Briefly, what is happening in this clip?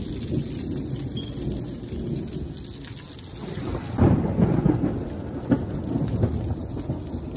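Heavy rain pouring down and splashing on a concrete patio and lawn.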